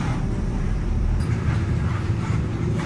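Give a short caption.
Road-vehicle and traffic noise with indistinct voices, the background changing abruptly several times.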